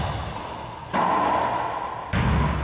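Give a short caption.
Racquetball rally.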